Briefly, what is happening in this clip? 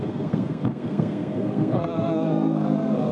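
Motorbike riding through traffic: the bike's engine running, with road and wind noise on the microphone and the sound of surrounding vehicles, unsteady in level.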